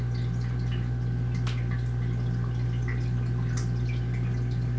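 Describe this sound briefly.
Aquarium water trickling and dripping, likely from the tank's running filter: scattered small drips and splashes over a steady low hum.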